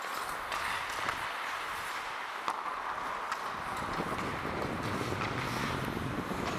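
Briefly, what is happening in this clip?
Ice hockey play: skates scraping the ice, with many sharp clicks of sticks and puck over a steady hiss.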